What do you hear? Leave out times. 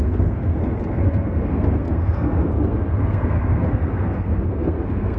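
Twin-engine jet airliner's engines rumbling steadily as it rolls down the runway after landing, spoilers up. Strong wind buffeting the microphone is heavily mixed in.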